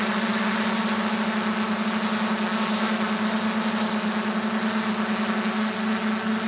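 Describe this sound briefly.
DJI Mavic 2 quadcopter's motors and propellers in flight, a loud steady hum holding one pitch with many overtones, heard from right on top of the drone's body.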